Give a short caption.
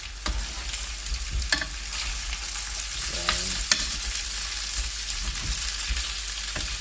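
Corn-flake-coated sausages and potato finger noodles sizzling in hot fat in a frying pan. A metal spoon stirs and turns them, clicking and scraping against the pan now and then.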